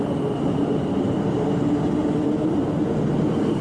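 Class 450 Siemens Desiro electric multiple unit pulling out and passing close by, its traction motors giving a steady whine with a thin high tone over the rumble of wheels on rail.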